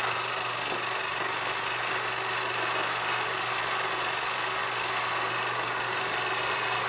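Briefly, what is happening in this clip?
Steady hum and hiss of old film playback.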